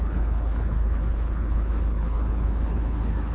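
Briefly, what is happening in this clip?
A Skoda Octavia's engine idling steadily, heard from inside the cabin, with a few faint clicks.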